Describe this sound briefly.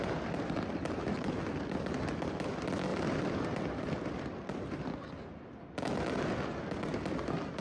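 Fireworks display going off.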